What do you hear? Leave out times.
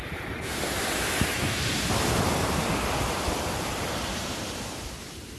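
Small ocean waves breaking and washing up a sandy beach, with wind buffeting the microphone in gusty low rumbles.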